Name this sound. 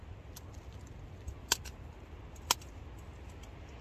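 spoon and pot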